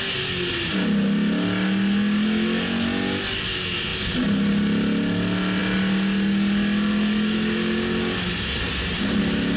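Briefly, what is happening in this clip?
2006 Mustang GT's V8 engine heard through a bumper-mounted camera over steady wind and road rush.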